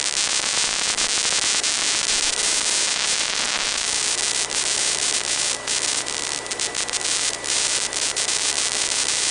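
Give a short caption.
Steady hiss of static with scattered crackles and clicks: the noise on the audio of a weak, interference-laden analog amateur-TV repeater signal carrying no programme sound.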